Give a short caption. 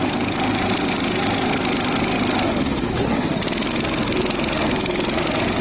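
Albatros motorized snow tow (motosobaka) engine running steadily as it pulls a sled through snow.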